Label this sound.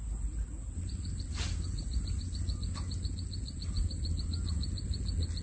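insect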